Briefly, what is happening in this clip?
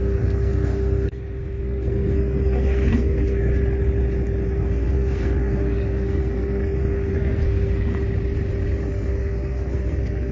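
A motor running steadily: a low rumble with a steady mid-pitched hum.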